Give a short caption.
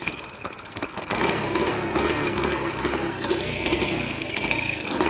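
Hero Honda Splendor's single-cylinder four-stroke engine running on hand sanitizer fed into its air intake.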